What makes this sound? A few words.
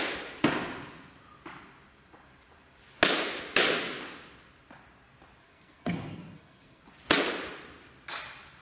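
softball bat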